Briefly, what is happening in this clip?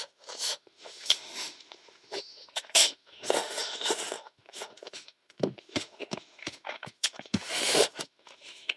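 Close-up chewing of a mouthful of rice, pork curry and raw cucumber, with many irregular crunches as the cucumber is bitten and chewed.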